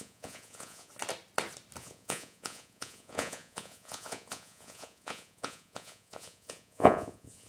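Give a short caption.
Tarot cards being shuffled by hand: a deck's cards flicking and clicking against each other in quick runs.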